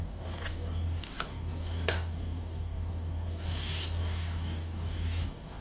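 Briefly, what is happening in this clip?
Embroidery fabric rustling and rubbing as it is smoothed, stretched and folded around a thin wooden board, in intermittent swishes with a few light taps and clicks.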